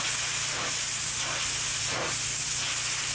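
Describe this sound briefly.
Pressure washer spray hissing steadily against paving, with frequent short surges and a steady low hum underneath.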